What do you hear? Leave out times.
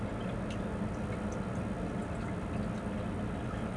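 Running reef aquarium equipment: a steady pump hum under water trickling, with scattered faint drips and ticks.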